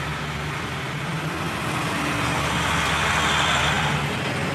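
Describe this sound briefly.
Steady engine noise with a low hum that shifts in pitch now and then, and a few faint clicks.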